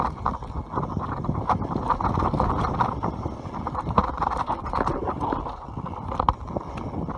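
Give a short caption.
YT Capra mountain bike rattling down a rough dirt trail: tyres over stones and roots, with chain and frame clattering in dense, irregular knocks.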